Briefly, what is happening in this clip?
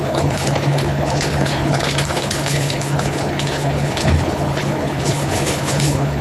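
A steady low hum, such as a running fan, with scattered small clicks and rustles of small items being handled.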